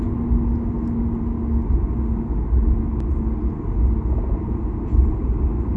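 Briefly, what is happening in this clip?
Cabin noise of a Boeing 737 MAX 8 taxiing: the CFM LEAP-1B engines run at low taxi power over an uneven low rumble from the wheels and airframe.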